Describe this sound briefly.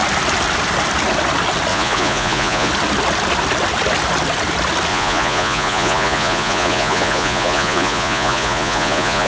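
Small stream flowing with a steady, even rush of water.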